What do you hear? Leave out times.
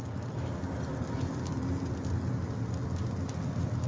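Pork loin chops sizzling on a charcoal grill, with scattered crackles and pops over a steady low rumble that grows a little louder.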